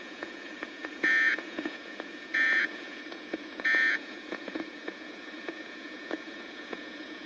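Three short bursts of SAME end-of-message data tones from a RadioShack NOAA weather radio, about a second and a quarter apart, marking the end of the broadcast weather alert. Steady radio static with faint clicks runs underneath.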